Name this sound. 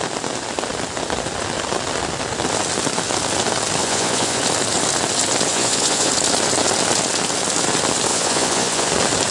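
rain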